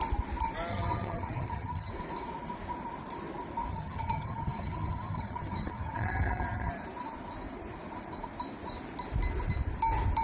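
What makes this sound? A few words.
sheep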